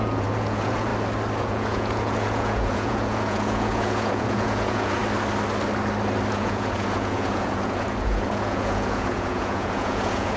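A motorboat engine drones steadily, with water rushing and wind on the microphone.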